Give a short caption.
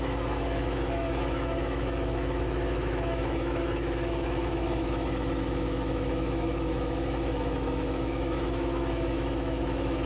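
A boat engine running steadily at a constant speed, a loud unbroken drone with a steady hum.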